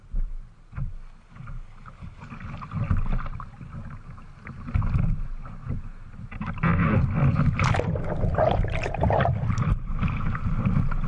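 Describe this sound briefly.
Sea water rushing and splashing around a kayak as it is paddled and surfed through breaking waves, with scattered paddle splashes.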